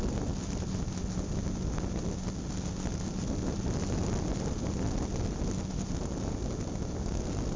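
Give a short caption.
Wind rushing over a microphone on board an RC model airplane in flight, over the steady hum of the plane's motor.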